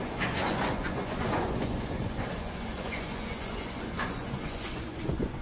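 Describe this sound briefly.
Freight train of railway tank cars rolling past close by, wheels clattering over the rail joints.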